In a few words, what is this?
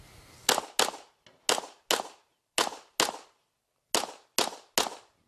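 pistol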